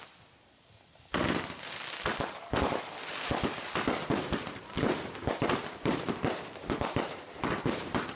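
Consumer ground fireworks going off: after a short lull, a dense run of rapid sharp cracks and pops begins about a second in and continues, several bangs a second.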